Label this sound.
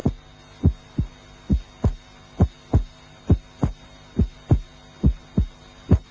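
thumps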